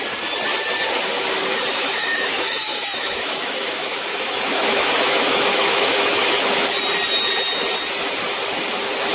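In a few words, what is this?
table saw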